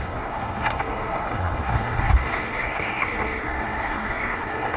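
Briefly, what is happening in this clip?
Riding down a rough forest trail: steady wind rumble on the microphone and the rattle of the ride over stones.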